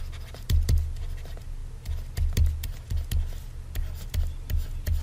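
Stylus tapping and scratching on a tablet screen during handwriting: a scatter of small, irregular clicks over a low steady hum.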